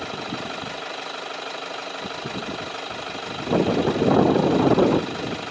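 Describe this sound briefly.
Vehicle engine idling steadily.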